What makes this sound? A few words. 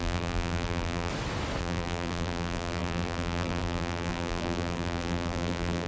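rain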